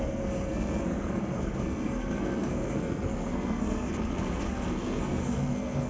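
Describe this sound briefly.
Combine harvester running steadily under load while harvesting soybeans, heard from inside the cab: a loud, continuous engine and threshing-machinery drone with a few steady hum tones.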